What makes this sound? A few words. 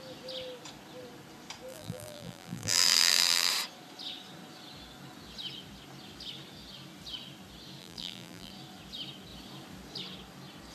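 bird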